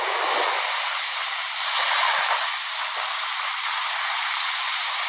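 Small sea waves breaking and washing up on a sandy shore: a steady hiss of surf with almost no low rumble, swelling briefly about one and a half seconds in.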